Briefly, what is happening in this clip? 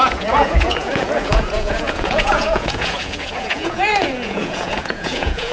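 A basketball bouncing on a concrete court amid players' running footsteps, with short knocks throughout. People talk and shout.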